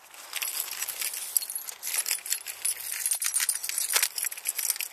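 Car keys jangling, a run of light metallic clicks and rattles as they are handled.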